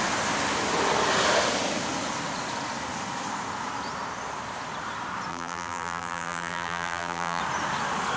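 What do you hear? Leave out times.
Wind rushing over the microphone, with several short gusts buffeting it.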